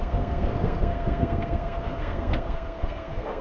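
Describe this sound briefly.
Quad City Challenger II ultralight's engine and propeller running steadily as the aircraft rolls over a grass strip, heard from the open cockpit with wind buffeting the microphone.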